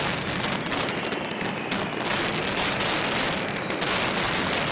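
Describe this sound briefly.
Mascletà fireworks: a continuous dense barrage of bangs and crackling.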